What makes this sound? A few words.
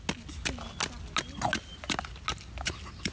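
mortar and pestle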